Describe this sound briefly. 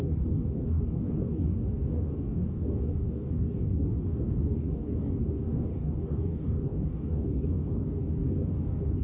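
Steady low rumble inside the cabin of an Airbus A320-232 airliner in flight: airflow and engine noise from its IAE V2500 turbofans, unchanging throughout.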